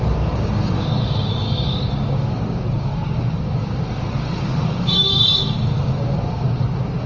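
Steady low road-traffic rumble with two vehicle horn toots, a fainter one about half a second in and a louder, shorter one past the middle.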